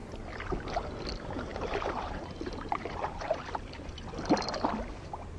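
Kayak paddle strokes: the blade dipping into the lake, with water splashing and dripping off it, and a dull knock near the end.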